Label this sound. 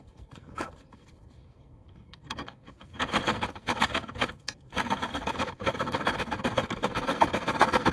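coping saw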